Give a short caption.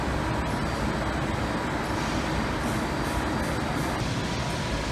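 Artificial-turf carpet backing coating machine running: a steady mechanical hum and rumble with a faint high tone held throughout.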